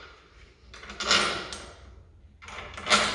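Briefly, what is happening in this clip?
A motorcycle exhaust and tools being handled and fitted, heard as irregular short mechanical scrapes and knocks, about seven in all.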